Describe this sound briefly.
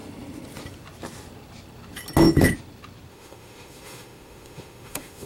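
Lit Zippo armor-case lighter dropped onto a cloth-covered table in a drop test.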